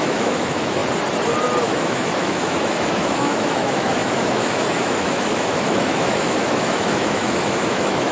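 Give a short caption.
Steady rush of a fast, rain-swollen mountain stream pouring over rocks in white-water rapids.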